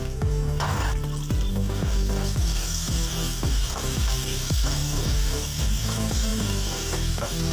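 Shallots, garlic, dried red chillies and cut tomatoes sizzling in oil in a non-stick frying pan, being sautéed with a wooden spatula that scrapes and taps the pan about twice a second. The sizzle grows louder about half a second in.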